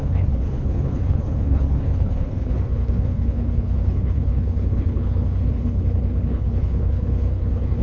Soundscapes > Indoors
On the Battello Boat - Biennale Exhibition Venice 2025
On the boat from the train station to the exhibition. The boat is a classic Venice bus boat called "battello" Sound recorded while visiting Biennale Exhibition in Venice in 2025 Audio Recorder: Zoom H1essential
biennale, boat, exhibition, field-recording, people, talking, venice, voices